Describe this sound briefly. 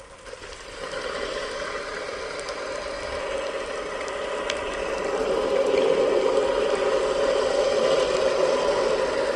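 Muffled underwater water noise heard through a GoPro's waterproof housing.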